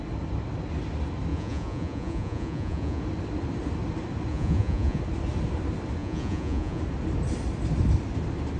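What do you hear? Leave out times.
Double-deck electric passenger train passing slowly on the tracks: a steady low rumble and motor hum, with scattered brief high clicks and squeaks from the wheels.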